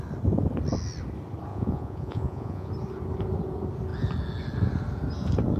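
Seabirds calling: a short call about half a second in and longer, drawn-out calls near the end, over a steady low rumble.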